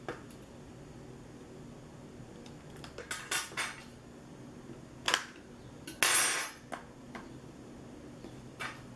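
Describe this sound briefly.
Sharp, irregular clicks and snaps of a Google Nexus 5's plastic rear cover being pried off with a metal tool, as its edge clips pop loose.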